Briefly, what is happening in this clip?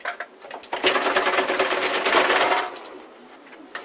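Metal hand tools working against the engine while a bolt is being started: scattered light clinks and knocks.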